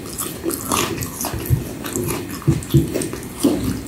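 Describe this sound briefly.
Close-up sounds of a person eating rice and egg curry by hand: chewing with many short, irregular mouth clicks, and fingers gathering food on a plate.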